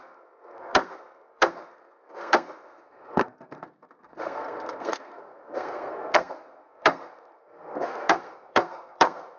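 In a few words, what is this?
pistol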